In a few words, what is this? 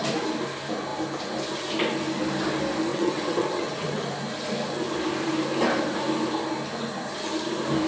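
water tap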